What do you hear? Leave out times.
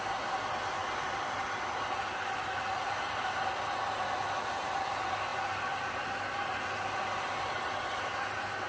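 Heat gun running steadily.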